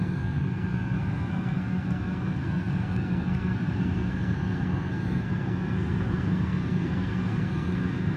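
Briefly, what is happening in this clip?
A towboat's diesel engines droning steadily as it pushes a tow of barges, a low even hum with a faint higher whine over it.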